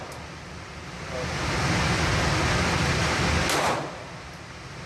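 A single handgun shot about three and a half seconds in, sharp and loud with a short echoing tail in the indoor range, over a steady noisy background.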